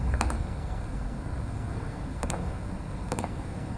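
About five separate clicks from a computer keyboard and mouse, spread over four seconds: one right at the start, two close together about half a second in, then single clicks about two and a half and three and a half seconds in, over a faint room hiss.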